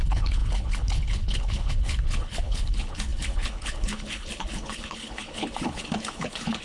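75% alcohol pouring from a bottle into a glass jar, splashing and glugging in a fast, even rhythm that grows quieter in the second half.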